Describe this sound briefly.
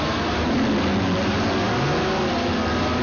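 Several compact-car engines revving at once in a demolition derby, their pitches rising and falling against one another over a steady rush of noise.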